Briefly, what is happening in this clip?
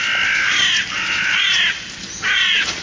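A crow cawing: four harsh caws, the first two drawn out and the last two shorter. Under them are footsteps of people walking on a wet, muddy trail.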